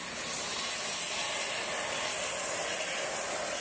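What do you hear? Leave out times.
Heavy rain hissing down on a wet highway as a bus passes through the spray.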